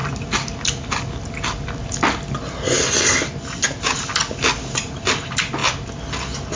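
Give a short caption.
Close-miked eating: chewing and biting with frequent short wet clicks and smacks, and clinks of spoon and chopsticks against bowls.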